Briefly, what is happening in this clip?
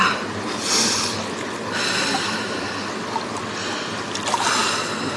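A freediver's heavy recovery breathing after surfacing from a breath-hold of more than six minutes.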